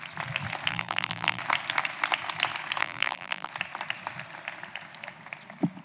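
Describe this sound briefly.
Audience applauding.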